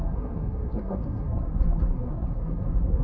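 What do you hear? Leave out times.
Steady drone of a car's engine and tyres heard from inside the cabin while driving at road speed.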